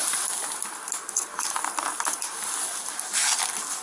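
Metal handcuffs on a person's wrists being worked with a key: a run of small sharp clicks and rattles, thickest around the middle.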